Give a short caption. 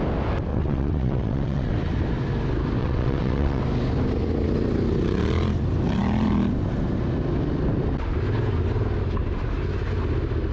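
Yamaha Ténéré 700's parallel-twin engine running under way on rough off-road lanes, with wind noise on the microphone. The engine note shifts abruptly a few times.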